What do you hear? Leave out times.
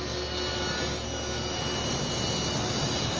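Table saw running steadily with a few constant tones over a hiss while a crosscut sled is pushed through the blade. The blade trims the edges of the sled's trays to zero clearance.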